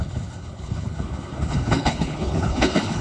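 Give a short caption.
Electric commuter train passing close by.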